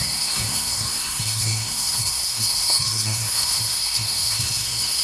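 Electric tattoo machine buzzing steadily as its needle works into the skin.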